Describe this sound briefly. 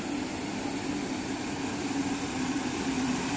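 Heavy loaded diesel lorry engines labouring up a hill road. The first lorry's engine fades steadily as it moves away.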